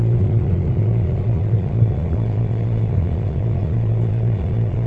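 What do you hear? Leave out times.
Steady low electrical hum with a faint hiss from the aquarium's running water pump, unchanging throughout.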